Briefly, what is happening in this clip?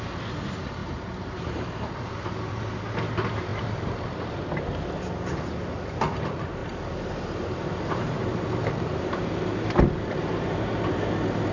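Heavy diesel construction machinery running.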